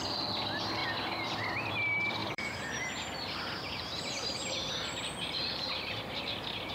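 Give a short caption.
Several small songbirds singing over a steady outdoor background: chattering phrases and short whistled, gliding notes that keep coming back, with a few brief louder calls.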